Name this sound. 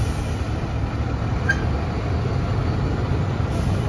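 bus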